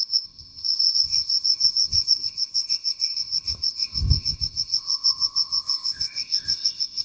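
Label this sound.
insect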